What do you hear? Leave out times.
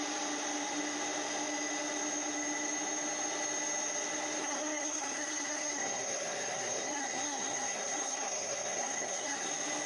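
Pratt & Whitney PW4000-series turbofans of a McDonnell Douglas MD-11 running at taxi power.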